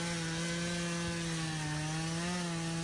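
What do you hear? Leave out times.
Chainsaw running hard as it cuts through a fallen tree's branches.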